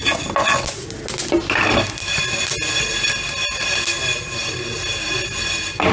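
Fennel seeds being dry-roasted and stirred in a metal pan: a utensil scrapes and taps against the pan as the seeds rustle. The stirring is busiest in the first two or three seconds, then lighter.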